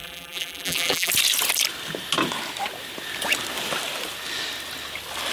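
Wet crinkling, rustling and slapping as a mirror carp is turned over on a wet unhooking mat. A dense burst of crinkles and knocks comes about half a second in, then a single sharp knock, then quieter handling.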